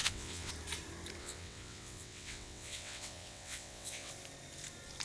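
Footsteps in rubber flip-flops on a wet paved lane: faint, irregular clicks and taps.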